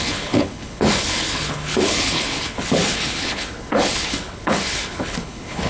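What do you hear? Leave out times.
Hand squeegee swept in repeated strokes over a printed pinball cabinet decal to smooth it down.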